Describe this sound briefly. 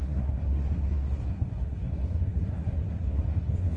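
Loud, steady low rumble of a moving vehicle, with no break or change.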